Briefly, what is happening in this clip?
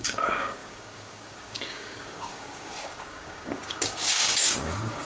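A person tasting beer from a glass: a few short slurping sips and breaths.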